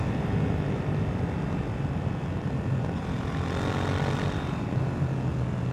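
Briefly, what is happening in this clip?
2018 KTM 790 Duke's parallel-twin engine through its stock exhaust, heard from the rider's seat while riding at speed.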